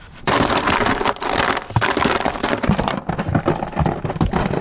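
Crushed ice crackling and clattering in a small cooler as a bluegill is pushed down into it. The loud clatter starts about half a second in and lasts a couple of seconds, then thins to scattered clicks.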